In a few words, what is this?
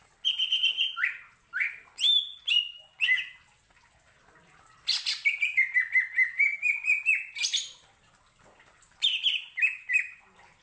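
songbird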